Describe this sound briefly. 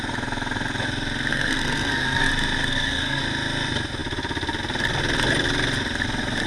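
Adventure motorcycle's engine running steadily while riding along a dirt forest track, with tyre and road noise from the gravel; the engine note swells briefly a few times as the throttle opens.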